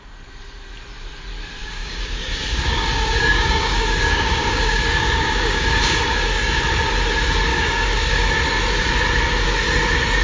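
Class 390 Pendolino electric train passing at speed. Its noise builds over the first three seconds, then holds loud and steady with a steady whine running through it.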